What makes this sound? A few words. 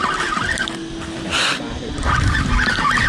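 fishing reel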